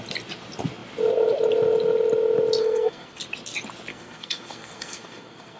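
Telephone ringback tone heard through a phone's speaker: one steady ring of about two seconds, starting a little over half a second in, while the outgoing call waits to be answered. A few faint clicks come before and after it.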